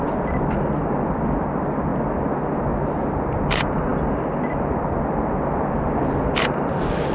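Nikon D610 DSLR shutter firing twice, about three seconds apart, each a single sharp click, over steady wind noise on the microphone.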